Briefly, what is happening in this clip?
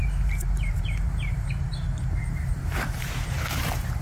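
A small bird chirping.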